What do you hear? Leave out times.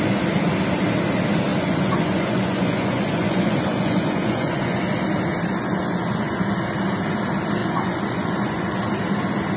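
Daerim Lightning No. 105 brass pressurized kerosene stove burning steadily: the burner gives an even, continuous rushing hiss with a low hum underneath.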